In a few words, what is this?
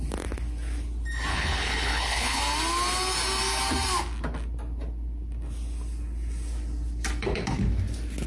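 screwdriver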